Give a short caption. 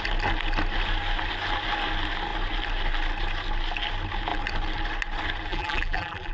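Mountain bike rolling over loose gravel and stones: a steady rush of tyre noise with many scattered ticks and rattles.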